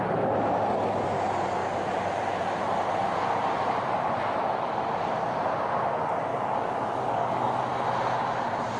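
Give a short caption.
Union Pacific diesel freight locomotive approaching, a steady engine drone over a continuous rushing rumble.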